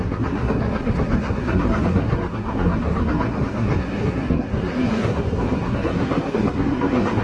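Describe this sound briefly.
Wooden-bodied passenger carriages of a steam-hauled train running along the track, heard from an open window: a steady rush of wheels on rail and passing air, with scattered clicks over the rail joints.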